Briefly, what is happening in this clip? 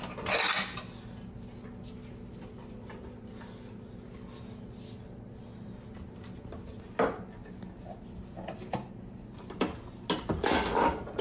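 Bowls and cups clattering and knocking against each other and the rack of a drawer-style dishwasher as they are lifted out and set back in, in irregular bunches of sharp knocks, over a steady low hum.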